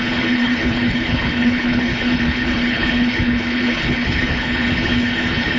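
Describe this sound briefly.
An Intercity train pulling out of a station at low speed, heard from inside a coach: rolling wheels and running noise, with a steady hum and irregular low knocks from the track.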